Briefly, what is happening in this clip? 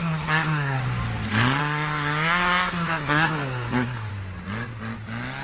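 Small homemade tractor's engine running hard under load, its pitch rising and falling as it is revved up and eased off again and again while the tractor drives through mud.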